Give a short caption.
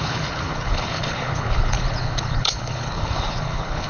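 Pruning shears snipping a pepper stem.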